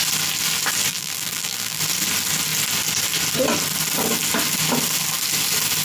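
Sliced onions sizzling in hot oil in a frying pan. About three and a half seconds in, a spatula scrapes and knocks against the pan several times as the onions are stirred.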